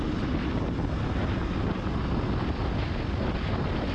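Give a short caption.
Wind buffeting a motorcycle-mounted camera microphone at about 40 mph, with the motorcycle's engine running underneath.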